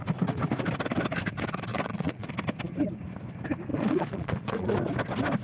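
Shovel and mason's trowel scraping through wet concrete and gravel as concrete is scooped into a wooden form and spread, a run of short scrapes and knocks that eases off a little past halfway.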